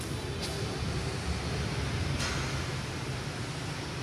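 Motorised car turntable rotating under a parked car, its drive giving a steady low mechanical rumble.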